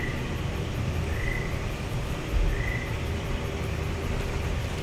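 Background ambience with no voice: a steady low rumble, and a short high chirp that repeats about every one and a half seconds.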